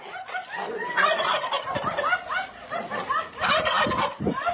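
A rapid string of short, high, rising-and-falling animal cries, about three a second, from a rooster and a dog fighting, with a few scuffling thumps.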